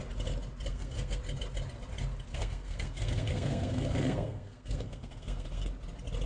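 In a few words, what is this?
engine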